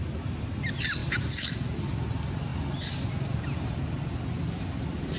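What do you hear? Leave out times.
A young female macaque's shrill distress screams as she is attacked by the dominant male.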